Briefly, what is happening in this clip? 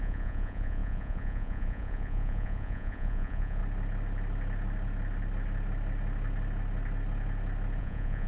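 A steady low hum with evenly spaced overtones.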